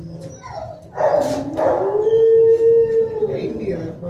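A dog howling: one long, steady call of about two seconds that rises at the start and falls away at the end. It follows a short, sharp bark-like sound about a second in.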